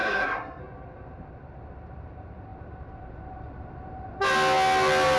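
Diesel locomotive's horn sounding twice as the train nears a level crossing, a warning to road traffic: a short blast that ends about half a second in, then a long blast starting about four and a half seconds in. Each blast is a chord of several notes at once. A low rumble from the approaching train runs between the blasts.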